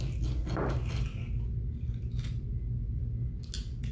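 Metal tongs clicking and tapping against a plastic cup of water as small plastic toy fish are picked out one at a time: a handful of scattered sharp clicks, the loudest a little under a second in.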